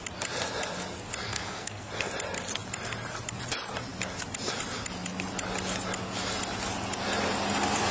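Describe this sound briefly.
Footsteps and clothing rubbing against a body-worn camera as the wearer walks.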